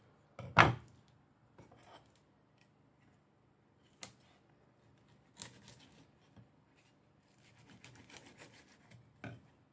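Kitchen knife cutting a grunt fillet away from the backbone on a wooden cutting board: scattered scrapes of the blade along the bones and light knocks on the board, with one louder thump about half a second in.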